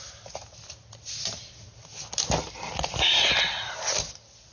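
Comic books being handled and set down: a few light taps about halfway through, then a brief papery rustle.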